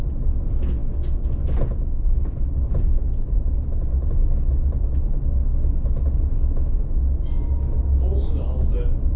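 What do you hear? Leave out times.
Cab of a VDL city bus on the move: a steady low rumble from the road and drivetrain, with frequent short, irregular clicks and rattles from the bus's interior fittings.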